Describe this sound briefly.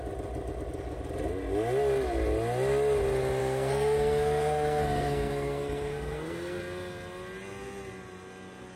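Snowmobile engine running steadily.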